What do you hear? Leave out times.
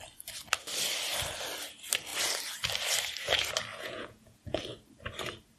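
Silicone spatula stirring and scraping a thick butter and brown sugar mixture in a glass bowl.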